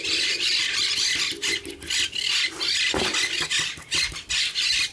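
A homemade paint dauber scrubbed and dabbed against the painted metal of an old cooking pot: faint, repeated scratchy rubbing strokes with a squeak, and a single sharp knock about two and a half seconds in.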